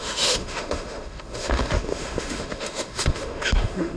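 Handling noise: scattered knocks and clicks with a brief rustle about half a second in, as items are picked up, moved and set down. The loudest is a sharp knock a little before the end.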